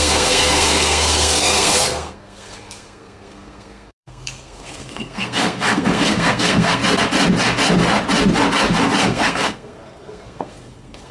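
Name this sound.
disc sander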